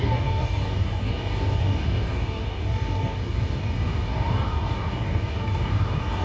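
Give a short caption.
Train running on the rails.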